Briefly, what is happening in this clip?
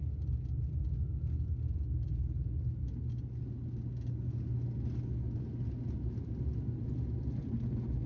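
Airliner cabin noise during taxi: a steady, loud low rumble of the engines and rolling.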